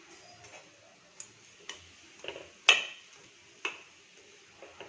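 Metal kitchen tongs clinking against the side of a steel pot while Maggi noodles are broken up and stirred in boiling water: a few irregular sharp clicks, the loudest about two and a half seconds in, over a faint steady hiss.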